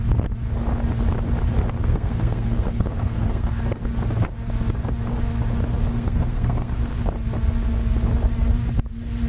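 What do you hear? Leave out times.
Brushless motors and propellers of a DJI F550 Flame Wheel hexacopter humming steadily, heard through the camera microphone on the drone itself, with wind buffeting the microphone in short gusts.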